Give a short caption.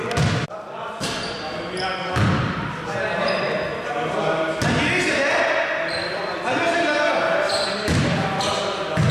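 A basketball bouncing on a wooden gym floor, with sharp repeated thuds that echo in a large hall, over men's voices calling on court.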